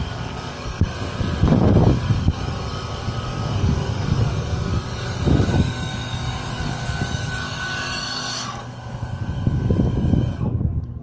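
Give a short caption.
Steady electrical buzz and hum of high-voltage switchyard equipment, with several fixed tones held over a hiss. A few dull low thumps.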